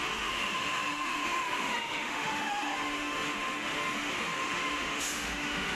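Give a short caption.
Lucknow Metro train pulling into an underground station and slowing along the platform.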